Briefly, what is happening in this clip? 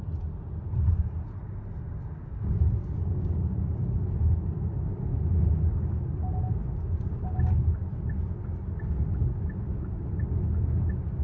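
Low tyre and road rumble heard inside the cabin of a Hyundai Palisade cruising at speed, swelling now and then with the road surface.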